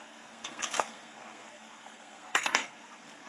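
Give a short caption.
Small steel parts, flat washers and a small ring, being set down one after another on a workbench, clinking in a series of short metallic taps.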